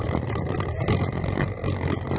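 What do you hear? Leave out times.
Formula 1 racing tunnel boat's outboard engine running hard at racing speed, with wind and water rush, from on board.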